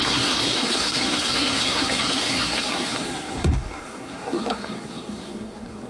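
Steady rush of water running in a boat's livewell, which stops a little after three seconds in, followed by a single loud knock.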